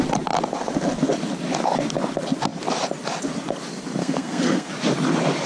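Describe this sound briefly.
Handling noise of a handheld camera while walking: rustling and brushing from a jacket sleeve against the microphone and footsteps, with many sharp clicks and knocks.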